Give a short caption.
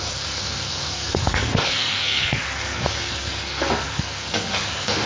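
Onion, tomato and spice masala sizzling in hot oil in a steel kadhai while a spatula stirs and scrapes it against the pan.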